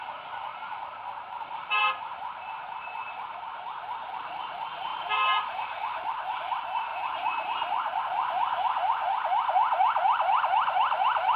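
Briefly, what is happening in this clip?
City traffic heard from a moving motorcycle, with short vehicle-horn toots coming in quick clusters several times.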